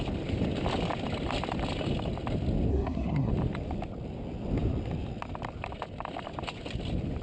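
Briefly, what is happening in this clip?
Downhill mountain bike descending a dirt trail at speed: wind rushing over the on-bike camera's microphone, tyres rumbling over the dirt, and the bike's frame and drivetrain clattering with sharp clicks and knocks over the bumps.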